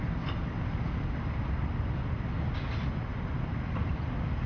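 A steady low rumble, with a couple of faint knocks about half a second and three seconds in.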